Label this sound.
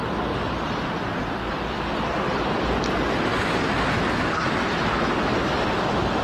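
ambient noise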